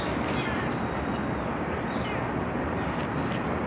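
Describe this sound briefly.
Small birds chirping.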